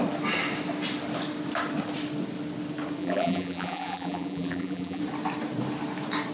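Plastic drink cups with ice being handled and set on a tabletop: scattered light knocks and clinks, a couple of them stronger about halfway through.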